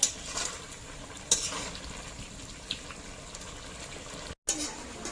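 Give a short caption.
A long steel spatula stirring and scraping a thick fish curry in a black kadai, with frequent short clinks of metal on the pan over the low sizzle of the simmering curry.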